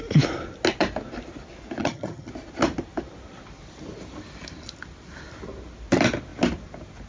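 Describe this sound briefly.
Handling noise.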